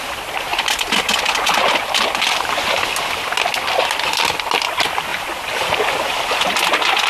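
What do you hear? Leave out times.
Plastic food packaging rustling and crinkling by hand, with many small clicks and knocks as items are set down on a wooden board.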